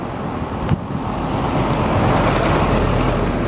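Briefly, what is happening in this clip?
A passing vehicle.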